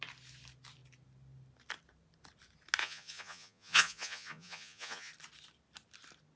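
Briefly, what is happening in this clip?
Paper soap wrapper being unfolded and torn off a bar by hand.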